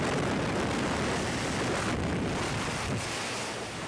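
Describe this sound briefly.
Freefall wind rushing over a helmet-mounted camera's microphone during a skydive.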